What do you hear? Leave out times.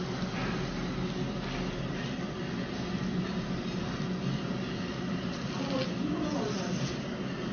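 A steady low rumble with faint, indistinct voices murmuring underneath.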